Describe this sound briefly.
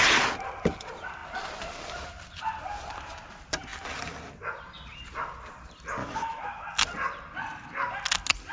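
Metal snips clipping through a sheepshead's stiff fin spines: a run of sharp, irregular clicks and crunches.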